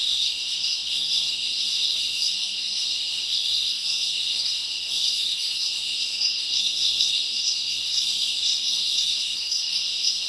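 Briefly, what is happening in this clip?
Steady insect chorus: a dense, high-pitched trilling that goes on without a break.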